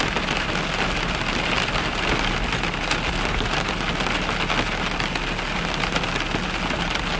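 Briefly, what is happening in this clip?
Steady rain pattering on a car, with an even low rumble underneath and a few slightly louder drops.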